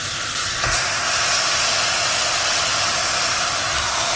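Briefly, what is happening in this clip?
Raw chicken pieces going into hot masala in a stainless steel pressure cooker and sizzling.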